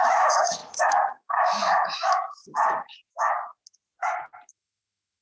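A dog barking repeatedly, a quick run of loud barks that grow fainter and more spaced out before stopping about four and a half seconds in.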